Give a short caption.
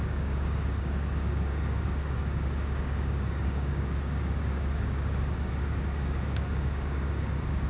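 A steady low droning hum with a constant rush of noise over it, unchanging throughout, with a couple of faint ticks.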